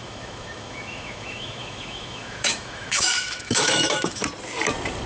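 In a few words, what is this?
steel target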